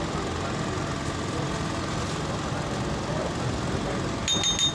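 Steady engine-like rumble and hum under the stall, then a quick run of about five sharp, ringing metal-on-metal clinks near the end, a metal ladle or spatula knocking against the cooking pots and iron tawa.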